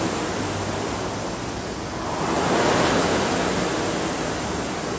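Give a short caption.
Concept2 indoor rower's air-resistance flywheel whooshing.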